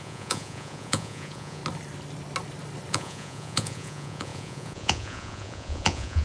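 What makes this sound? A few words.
spatula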